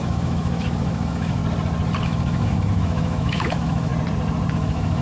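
A boat's motor running steadily, with water splashing as an Amazon river dolphin breaks the surface beside the hull at the start, and another short splash about three and a half seconds in.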